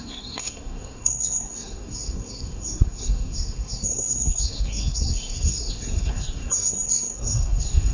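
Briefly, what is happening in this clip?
Woodland birdsong: many birds chirping and trilling all through.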